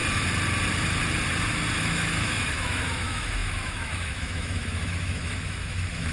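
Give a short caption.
ATV (quad bike) engine running at low street speed, heard from the rider's helmet, its pitch stepping up and down with the throttle. Another quad's engine can be heard close ahead.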